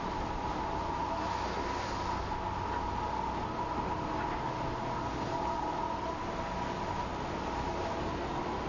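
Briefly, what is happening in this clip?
Fishing trawler's diesel engine running steadily under the rush of waves and churning water.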